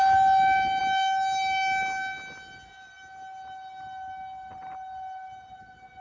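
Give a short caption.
Outdoor tornado warning siren sounding one steady, unbroken tone that swells and fades in loudness, signalling a tornado warning.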